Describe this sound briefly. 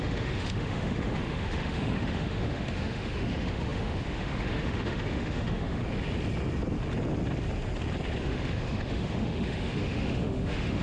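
Wind buffeting the microphone of a camera riding along on a fat-tire mountain bike.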